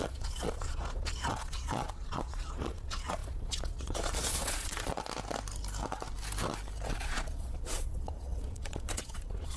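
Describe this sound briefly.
A person biting into and chewing clumps of packed white shaved ice close to the microphone: a steady run of crisp, crackly crunches.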